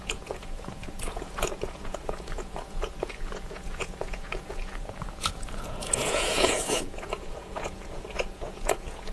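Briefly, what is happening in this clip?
Close-miked eating of braised ox knee held on the bone: biting and chewing with many wet clicks and smacks.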